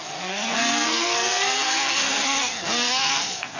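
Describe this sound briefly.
Small nitro glow engines of radio-controlled touring cars running on asphalt, a high buzzing whine that revs up in pitch and drops off again over and over as the cars accelerate down the straight and slow for the turns.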